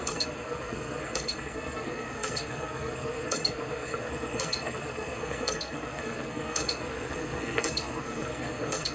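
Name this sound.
machine hum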